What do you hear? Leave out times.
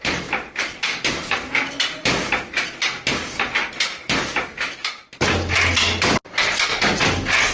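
Wooden handloom weaving at a steady pace.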